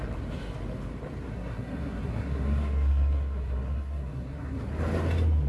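A tanker truck's diesel engine rumbling low as the truck crawls away over a deeply rutted, potholed dirt road, swelling twice. There is a short hiss about five seconds in.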